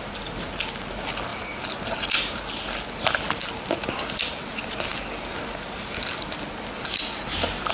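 A boy eating rice and chicken curry by hand: chewing and mouth sounds with a few sharp clicks, the loudest about two seconds in and near the end.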